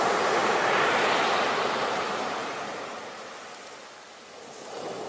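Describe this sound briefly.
Ocean surf: waves breaking and washing up the shore.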